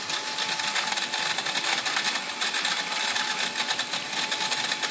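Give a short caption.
Electric motor of a vacuum cleaner converted into a Raspberry Pi robot, running steadily with a high whine over a rushing noise.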